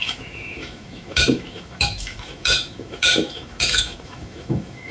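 Metal fork clinking and scraping against a plate while picking up salad: about six light clinks, roughly one every half second.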